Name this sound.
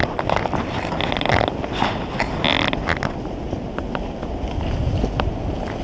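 footsteps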